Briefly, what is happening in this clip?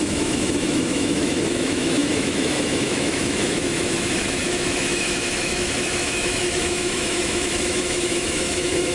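A freight train passing through a station, hauled by an EH200 electric locomotive and made up of tank wagons.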